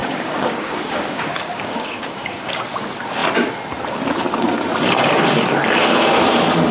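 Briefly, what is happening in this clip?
African elephants drinking at a waterhole, with water splashing and pouring from their trunks into their mouths and back into the pool. It comes in several louder splashy bursts.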